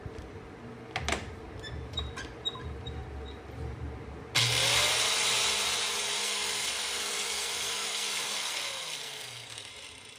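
A few light metal clinks, then an Estino angle grinder with a cut-off disc is switched on about halfway through, spins up quickly and runs freely with its motor whine, not cutting anything. It is then switched off and winds down, its pitch falling and the sound fading out.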